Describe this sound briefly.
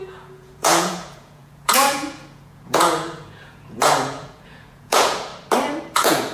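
Hand claps at a steady tempo of 60 beats per minute.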